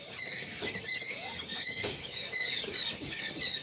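A brood of quail chicks peeping: many short, high chirps, several a second, overlapping.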